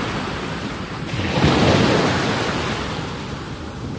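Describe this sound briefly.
Gusting wind on an open microphone.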